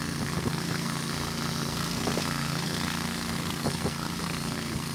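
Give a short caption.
A small boat's engine running steadily while under way, over a steady hiss of wind and rushing water.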